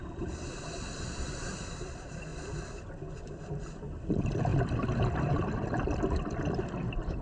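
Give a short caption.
A scuba diver breathing through a regulator underwater: a high hissing inhale.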